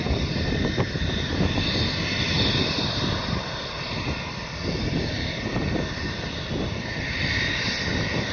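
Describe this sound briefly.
F-16 fighter jet taxiing on the flight line, its jet engine running as a steady high whine over a broad rumble.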